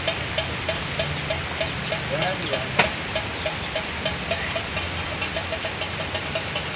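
Heavy rain falling on roofs and bamboo leaves, a dense hiss full of drop patter. An even ticking runs through it about three times a second, with one sharper knock about two and a half seconds in.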